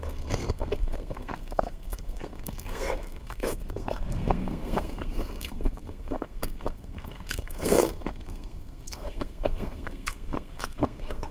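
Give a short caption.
Close-up crunching and chewing.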